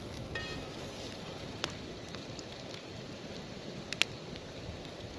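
Wood campfire crackling beside a cast-iron skillet of diced potatoes frying, a steady hiss with a few sharp pops, the loudest a quick double pop just after three and a half seconds in.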